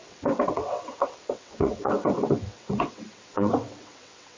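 Plastic drainage pipes and fittings knocking and clattering against each other and the workbench as they are handled: a quick run of hollow knocks, the loudest about three seconds in.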